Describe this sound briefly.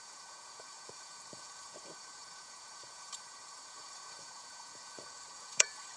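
Shallow mountain stream running over rocks, a steady rush of water that grows slowly louder, with scattered sharp clicks and splashes from wading in the stream.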